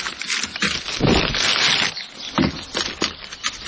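Plastic carrier bag and food wrappers rustling and crinkling in handling, in several irregular bursts, the longest about a second in.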